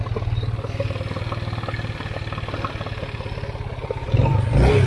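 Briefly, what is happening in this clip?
All-wheel-drive off-road motorcycle's engine.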